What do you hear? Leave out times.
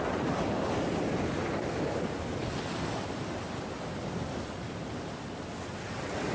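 Ocean waves breaking on a beach.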